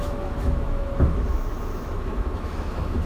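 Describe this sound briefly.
Tobu 9050-series electric commuter train standing at the platform, its equipment giving a steady low rumble.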